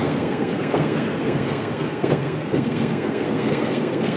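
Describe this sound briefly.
Double-stack intermodal well cars rolling slowly past, a steady rumble of steel wheels on rail with wheels clicking over the rail joints, swelling a little as heavier cars go by.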